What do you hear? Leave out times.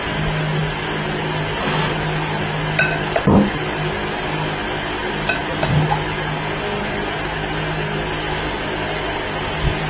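Wooden spoon knocking against a glass mixing bowl while stirring batter-coated cauliflower florets.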